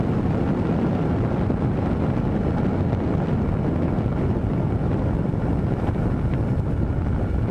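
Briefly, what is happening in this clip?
Wind rushing steadily over the microphone of a camera on a Honda CB1000R motorcycle at cruising speed, with the bike's inline-four engine running underneath.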